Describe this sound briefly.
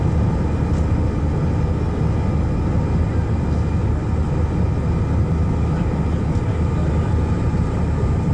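Jet airliner engines heard from inside the cabin during the climb after takeoff: a steady rumble with a constant hum.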